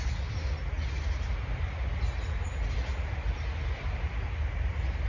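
Forest ambience: small birds giving short, high chirps here and there over a steady low rumble.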